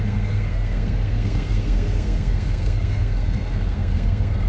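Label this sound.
diesel locomotive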